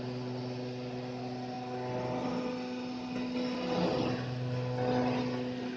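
A machine motor running with a steady hum, swelling louder a few times and loudest near the end.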